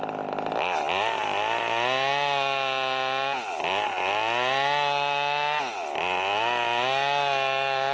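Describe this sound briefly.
Maestro mini two-stroke petrol chainsaw ripping lengthwise through a sengon log.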